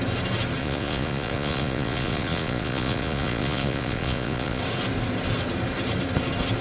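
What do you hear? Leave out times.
80 W MOPA fiber laser engraving brass: a steady rasping buzz with a constant low hum underneath.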